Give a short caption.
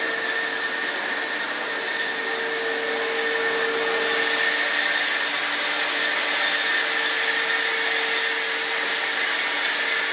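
Industrial metal-cutting band saw running: a steady mechanical whir with a hum that drops out briefly a few times and a high whine.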